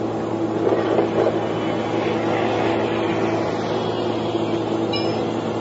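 Steady mechanical hum with a low drone, and a few faint clicks about a second in.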